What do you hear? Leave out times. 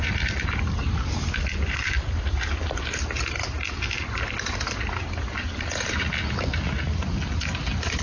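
Several cats and kittens crunching dry kibble: many quick, irregular crunches and clicks of chewing, over a low steady rumble.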